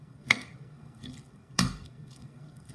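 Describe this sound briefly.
Metal tongs tossing spiralized cucumber and carrot noodles coated in peanut sauce in a bowl: soft wet squishing with sharp clicks of the tongs, four of them louder than the rest.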